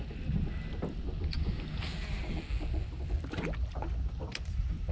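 Low wind rumble on the microphone over a small jon boat on open water, with a few light knocks and two sharp clicks, about a second and a half and four and a half seconds in.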